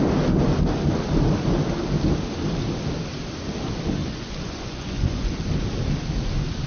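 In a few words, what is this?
thunder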